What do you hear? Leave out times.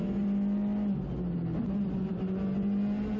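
Skoda Fabia R5 rally car's turbocharged four-cylinder engine, heard from on board, running hard at high revs at full attack on a special stage. The pitch drops and climbs again several times as the car lifts, shifts and accelerates between corners.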